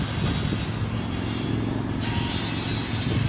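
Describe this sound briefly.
Freight train of hopper cars rolling past: a steady rumble and clatter of steel wheels on the rails.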